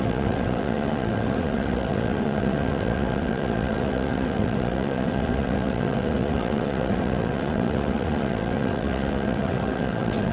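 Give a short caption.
A steady mechanical hum with a faint high whine, unchanging throughout.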